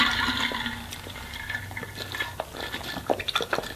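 Water being drunk from a bottle: faint sips and swallows with scattered small mouth clicks, mostly in the second half.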